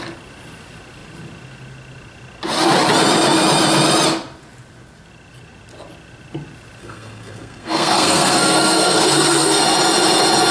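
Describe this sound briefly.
Bosch cordless drill boring a hinge-pin hole about an inch deep through a guide bushing into a wooden box lid. The motor whines steadily in three runs.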